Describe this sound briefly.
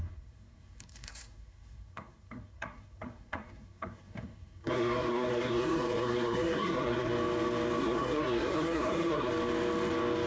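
Light metallic clicks and clinks.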